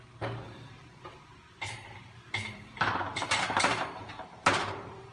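Clunks, knocks and rattling of a painted metal motor crossbar and clear plastic lid being set down and shifted on the rim of a stainless steel honey extractor drum, as it is worked into line with the drive so that it will seat. The busiest rattling comes about three to four seconds in.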